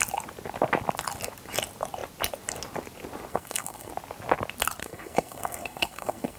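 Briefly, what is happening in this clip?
Close-miked chewing of milk caramel ice cream: a steady run of irregular wet crunches and mouth clicks, with no words.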